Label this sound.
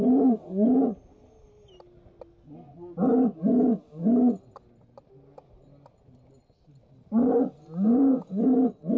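dog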